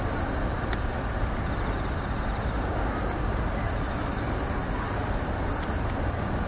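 Insects, likely crickets, chirping in short, high, pulsed trills that repeat every second or two, over a steady low rumble.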